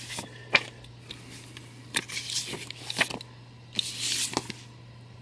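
Comic books being handled and slid across a pile: paper rustling in short stretches, with a few sharp taps. A steady low hum runs underneath.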